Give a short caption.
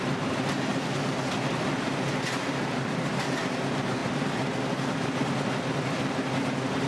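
LK120 screw oil press running under load, its motor and gearbox turning the press screw as it crushes seed: a loud, steady mechanical drone with scattered light clicks.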